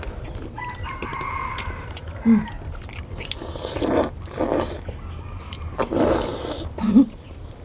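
People slurping noodles: two long, loud slurps about two seconds apart, each followed by a short low hum. Before them, about half a second in, a steady two-toned call sounds in the background for about a second and a half.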